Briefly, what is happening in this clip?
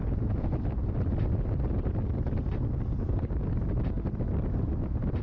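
Wind buffeting the microphone of a moving camera vehicle, with a steady low road and engine rumble underneath.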